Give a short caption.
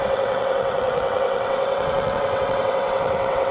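Radio-controlled scale model of a Liebherr 741 crawler dozer running across gravel, giving a steady engine-like drone.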